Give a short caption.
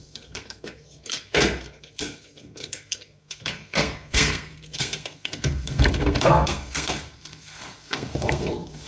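Irregular clicking and knocking.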